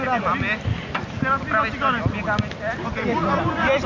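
Children's voices calling out across an open football pitch, with light wind on the microphone and a few short knocks.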